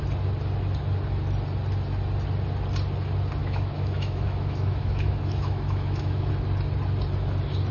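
A steady low hum runs throughout, with faint scattered clicks and rustles from hands eating off leaf plates.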